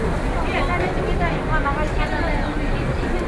自由黃昏市場, Kaohsiung City - Walking through the market
Walking through the market
Sony PCM D50+ Soundman OKM II